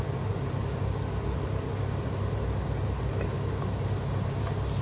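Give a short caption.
Chopped tomatoes and onions cooking in a pot on a gas stove, with a steady low hum and faint sizzling.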